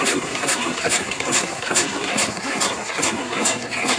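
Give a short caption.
Old 18 HP stationary diesel engine running steadily.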